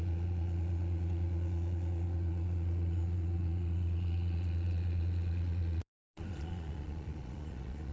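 Car ferry's engines running with a steady low drone and a held hum above it, briefly cut out about five and a half seconds in.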